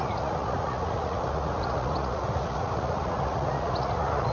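Steady outdoor background hiss and low rumble on a phone microphone, with a few faint, brief bird chirps.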